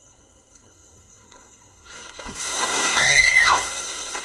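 A cooler of ice water dumped over a person: a sudden rush of pouring, splashing water about two seconds in, with a high-pitched shriek that rises and falls over about a second at its loudest, then the splashing dies away.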